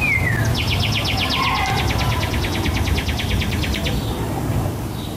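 A small bird calls outdoors: a couple of short falling chirps, then a dry, even, high trill of about ten notes a second lasting about three and a half seconds.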